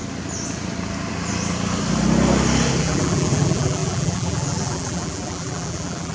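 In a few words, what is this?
ambient noise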